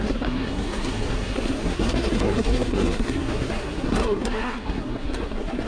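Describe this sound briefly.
Ibis Ripmo mountain bike ridden along dirt singletrack: tyres crunching over loose dirt and rocks, with the chain and frame rattling in quick clicks, over a steady low wind rumble on the microphone.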